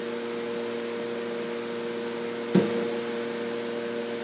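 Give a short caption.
Steady low electrical hum of a few level tones.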